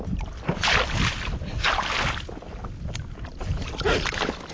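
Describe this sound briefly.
Water sloshing and splashing around a small boat at sea, with wind rumbling on the microphone.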